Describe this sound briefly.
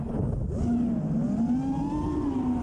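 T-Motor F40 III 2600 Kv brushless motors spinning HQProp 5043 tri-blade propellers on a 5-inch FPV quadcopter: a motor whine whose pitch rises and falls with the throttle.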